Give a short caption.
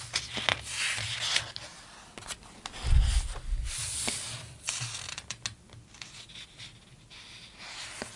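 Pages of a large book being turned and smoothed by hand: paper rustling and swishing, with light taps and scrapes of fingers on the paper.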